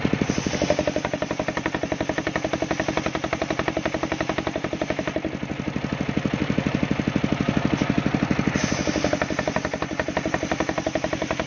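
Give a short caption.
Engine-driven circular saw bench ripping waru wood into battens.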